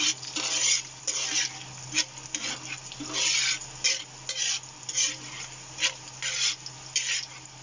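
Metal ladle stirring and scraping against a metal wok, about two scrapes a second, while onion, ginger, garlic and chili sizzle in hot oil.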